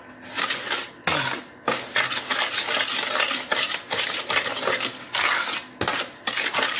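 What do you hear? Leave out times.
Metal spoon beating eggs and sugar in a plastic bowl: rapid, steady clinking and scraping of the spoon against the bowl, broken by a few brief pauses.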